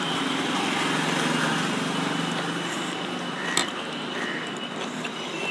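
Steady background noise under a meal at a table, with a single sharp click of a spoon against a plate about three and a half seconds in.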